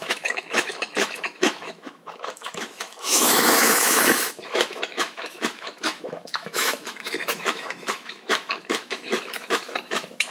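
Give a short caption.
Close-up slurping and chewing of spicy instant ramen noodles: about five long, loud slurps, with fast wet chewing clicks in between.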